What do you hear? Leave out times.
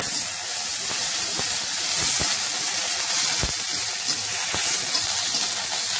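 Dried red chillies frying in hot oil in a steel kadai, sizzling steadily with scattered crackles and pops.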